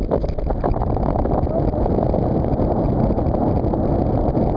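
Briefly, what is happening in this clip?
Steady rumble of wind buffeting the microphone while riding a banana boat towed at speed, with the rush of water and the tow boat's motor mixed underneath.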